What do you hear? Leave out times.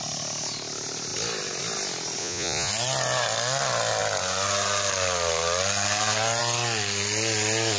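Chainsaw cutting into a willow trunk.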